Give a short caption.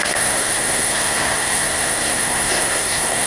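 Steady high-pitched chirring of insects, with a few faint short bird chirps.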